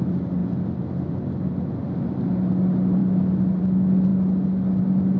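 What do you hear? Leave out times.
Chuo Shinkansen maglev train running levitated at high speed, heard from the passenger cabin: a steady rushing drone with a low resonant hum.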